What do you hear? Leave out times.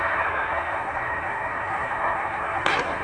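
Airbus A321neo's Pratt & Whitney geared turbofan engines as the airliner lands and rolls out down the runway: a loud, steady jet rush with a thin high whine that slowly falls in pitch as it passes and slows.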